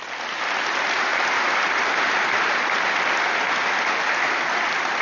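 A large seated audience applauding steadily, swelling in at the start and beginning to fade near the end.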